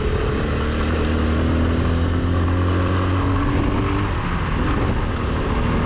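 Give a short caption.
AKT TT 200 DS single-cylinder motorcycle engine running under way.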